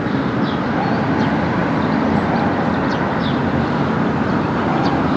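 Barn swallow fledglings giving short, high chirps, about one or two a second, over a steady low background rumble.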